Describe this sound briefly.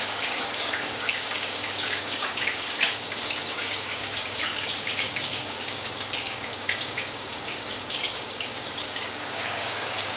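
Hot oil sizzling and spattering in a frying pan as spoonfuls of grated-potato batter fry into potato pancakes. The sizzle swells each time a fresh spoonful is dropped in.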